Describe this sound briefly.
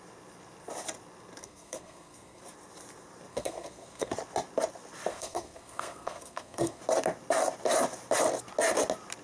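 A Norwegian Forest cat clawing and scraping at a cardboard printer box in rapid, scratchy bursts.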